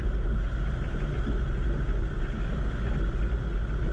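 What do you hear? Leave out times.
Land Rover Discovery 2 driving slowly over a rocky dirt track: a steady, deep engine drone with a constant whine above it and no change in speed.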